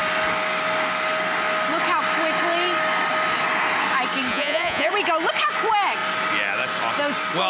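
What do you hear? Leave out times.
Hoover Spotless portable carpet spot cleaner running with a steady whine as its suction hand tool is worked back and forth over a stain on carpet, drawing up the cleaning solution.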